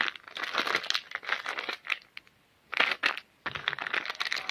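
Clear plastic packaging crinkling as it is handled, in irregular bursts with a short pause about two seconds in.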